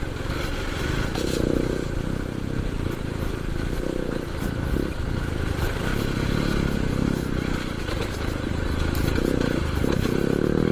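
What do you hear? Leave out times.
Hero XPulse 200 4V motorcycle's single-cylinder engine running steadily while being ridden off-road.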